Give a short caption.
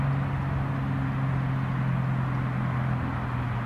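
An engine running steadily in a low drone.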